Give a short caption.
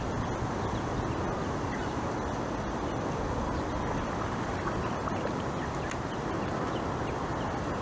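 Outdoor waterside ambience.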